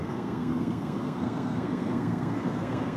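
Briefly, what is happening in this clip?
Intermodal freight train of pocket wagons carrying lorry semitrailers rolling past close by: a steady rumble of wheels on rails with a constant low hum.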